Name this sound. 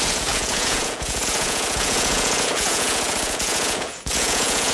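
submachine gun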